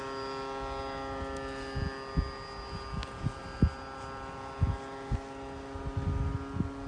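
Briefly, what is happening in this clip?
Electric motor and propeller of an RC Bushwhacker plane on skis, running at a steady hum as it takes off from snow and climbs away.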